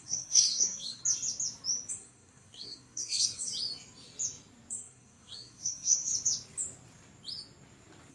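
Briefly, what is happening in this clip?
Caged kemade songbird chirping: quick, high, sharp notes and short twittering runs, in clusters with brief pauses between.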